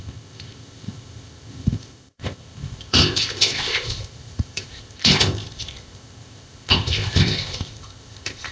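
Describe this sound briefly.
A spoon works stew solids in a metal mesh sieve set on a stainless steel stockpot while the broth is strained.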